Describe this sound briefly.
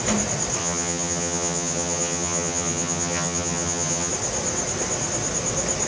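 Crickets trilling steadily in one unbroken high-pitched chorus.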